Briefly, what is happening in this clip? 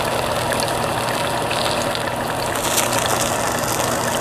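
Steady bubbling and gurgling of water from an HHO wet cell and its bubbler as they make oxyhydrogen gas, with the hiss of a small HHO torch flame playing on ice.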